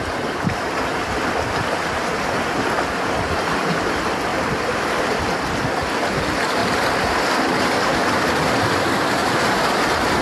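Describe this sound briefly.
Small ocean waves washing in against a rocky shoreline.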